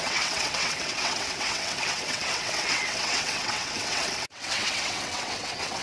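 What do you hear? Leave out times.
Shallow river water running and splashing around an elephant lying in it while it is scrubbed: a steady hiss of moving water.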